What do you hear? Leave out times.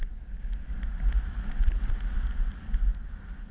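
Wind buffeting the microphone of a helmet-mounted camera during a descent through powder snow.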